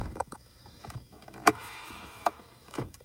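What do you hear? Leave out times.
Handling sounds on the Mercedes-AMG GT S.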